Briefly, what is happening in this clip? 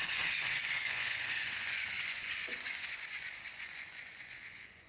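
The plastic gears of a toy tractor whirring as its wheels spin freely.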